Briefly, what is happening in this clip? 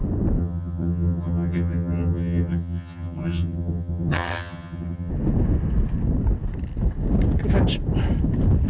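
Heavy wind buffeting on the microphone, gusting throughout.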